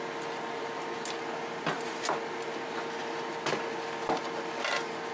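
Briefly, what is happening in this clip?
Metal cover and chassis of a Galaxy CB radio being handled on a workbench: about seven short, sharp metal clicks and knocks at irregular intervals, over a steady background hum.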